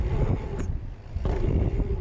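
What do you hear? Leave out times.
Dirt jump bike rolling over an asphalt pump track: steady tyre roar and wind buffeting the microphone.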